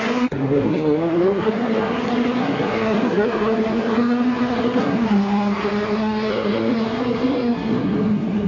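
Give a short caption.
Peugeot 106 rally car's four-cylinder engine revving up and down repeatedly through gear changes and lifts as it is driven hard.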